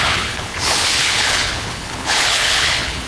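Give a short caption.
Waxed sail twine being drawn through sailcloth by hand.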